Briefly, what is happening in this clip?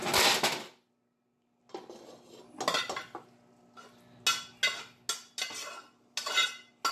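A spoon clinking and scraping against the sides of a metal stockpot as goulash of noodles and meat sauce is stirred and mixed.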